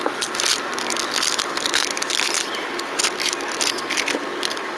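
Irregular crinkling and rustling clicks of hands handling and picking at a blown-open, scorched stuffed toy.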